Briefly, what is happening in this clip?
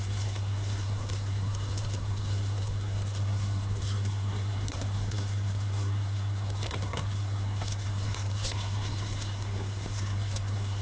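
Kittens scrabbling and moving about, making light pattering, scratching and tapping sounds, over a steady low hum.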